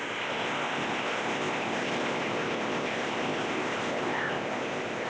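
Ocean surf breaking on a sandy beach below, a steady rushing wash of waves.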